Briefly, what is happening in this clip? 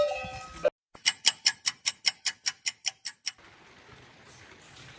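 Metal collar bell on a horse clanging irregularly as the horse moves its head.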